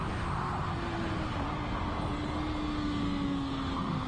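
2018 Kawasaki ZX-6R's inline-four engine running on track, its pitch falling slowly and steadily, over a dense rush of wind noise.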